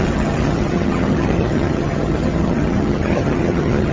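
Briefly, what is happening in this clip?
Intercity bus driving at speed, heard from inside its cabin.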